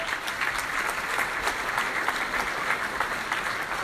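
Audience applauding steadily, a dense mass of clapping greeting a prize-draw winner whose name has just been announced.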